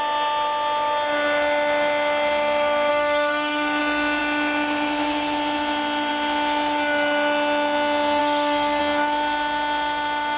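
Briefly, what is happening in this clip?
Home-made CNC router milling a wooden board.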